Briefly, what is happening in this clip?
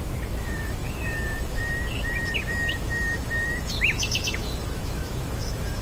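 Several songbirds singing and calling.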